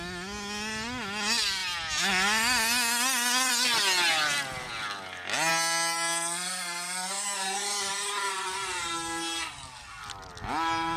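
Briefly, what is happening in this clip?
The small two-stroke gasoline engine of a 1/5-scale HPI Baja 5B RC buggy, revving up and down over and over as it is driven hard around a dirt track.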